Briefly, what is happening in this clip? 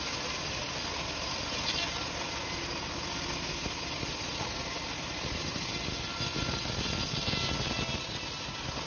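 Home-built sawmill bandsaw running steadily under engine power.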